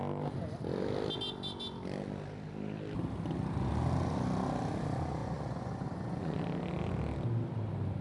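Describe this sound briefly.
Road traffic at a street intersection: vehicle engines running and passing continuously, with people talking nearby, their voices indistinct.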